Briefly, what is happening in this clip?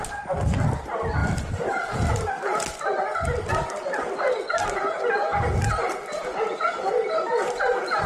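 A pack of Fauve de Bretagne scent hounds giving tongue in chorus on a roe deer's trail, many short yelping cries overlapping without a break.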